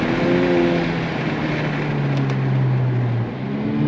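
Modified Honda Accord 2.0T's turbocharged four-cylinder, fitted with a Civic Type R turbo and an aftermarket exhaust, pulling hard on a track lap, heard from inside the cabin. The engine note glides up and then holds. About three and a half seconds in it drops off briefly, then comes back at a higher pitch.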